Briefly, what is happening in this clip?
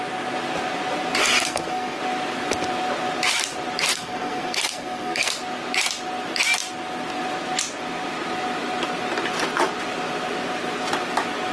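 Chrome-vanadium steel impact sockets being handled.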